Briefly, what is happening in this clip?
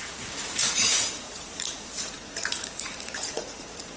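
Chocolate Labrador licking and chewing at its paws: irregular wet smacks and clicks of its mouth and tongue.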